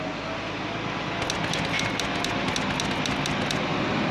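A vehicle engine running steadily. About a dozen sharp clicks come quickly over a couple of seconds in the middle, about five a second.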